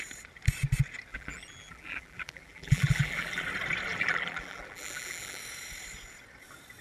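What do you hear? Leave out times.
Scuba diver breathing through a regulator underwater.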